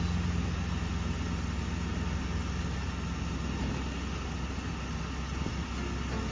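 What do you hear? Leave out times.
Engine of a moving road vehicle, heard from inside while riding.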